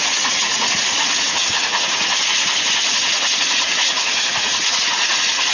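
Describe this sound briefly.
NSW C36-class steam locomotive 3642 running at speed with its train: a steady hissing rush of exhaust and rolling wheels, heard from a car pacing alongside.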